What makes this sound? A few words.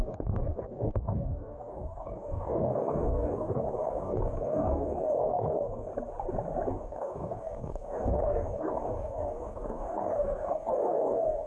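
underwater water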